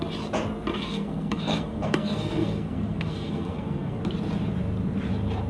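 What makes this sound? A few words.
ladle and pan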